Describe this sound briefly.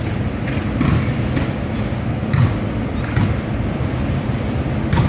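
Steady low outdoor background rumble.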